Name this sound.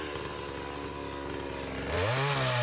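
chainsaw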